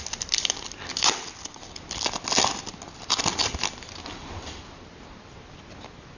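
Foil wrapper of a 2015 Select Soccer trading-card pack being torn open and crinkled by hand, with sharp rips about one and two and a half seconds in. The crinkling dies away about four and a half seconds in.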